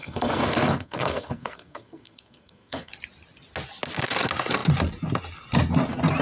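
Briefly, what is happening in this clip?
Clothing rubbing close over a phone's microphone, with scattered clicks and knocks of things being handled on a desk.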